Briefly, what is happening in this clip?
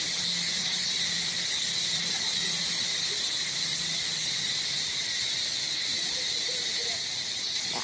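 A steady, high-pitched chorus of insects, even throughout.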